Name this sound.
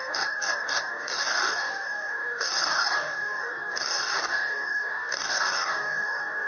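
MIG welder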